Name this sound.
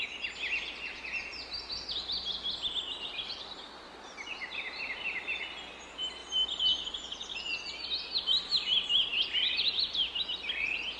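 birds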